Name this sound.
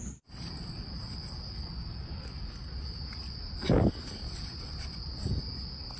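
insects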